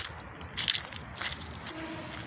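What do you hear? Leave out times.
Footsteps on dry leaf litter: irregular crackling and crunching over a low, steady outdoor background.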